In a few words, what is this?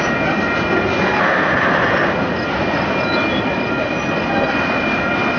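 freight train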